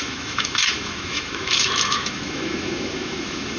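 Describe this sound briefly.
Barra 1866 Junior single-pump BB air rifle being readied and fired.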